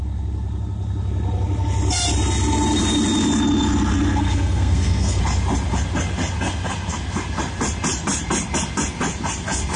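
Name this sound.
diesel locomotive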